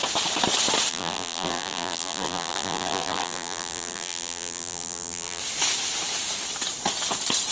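An apricot tree being shaken: leaves rustle and a quick irregular patter of apricots drops onto a plastic tarp for a few seconds. A few more fruits fall near the end.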